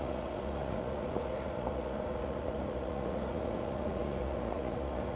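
A train standing and idling: a steady low engine rumble with a constant mid-pitched hum.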